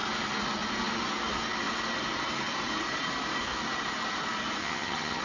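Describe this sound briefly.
Roborock S50 robot vacuum cleaner running steadily, its suction fan and brushes making an even whirr with a faint high whine that comes and goes.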